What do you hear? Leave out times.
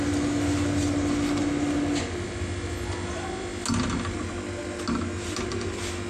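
Kitchen utensils handling flatbread on a flat iron tawa.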